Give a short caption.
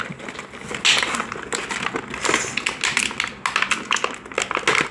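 Plastic packaging crinkling and crackling as hands work a toy figure free, with many sharp clicks and snaps coming on and off.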